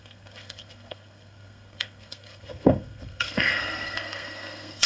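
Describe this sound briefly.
Glock pistol parts being handled and fitted back into the polymer frame: a string of irregular sharp clicks and clacks of metal and plastic.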